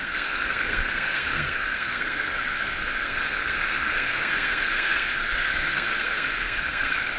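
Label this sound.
river rapids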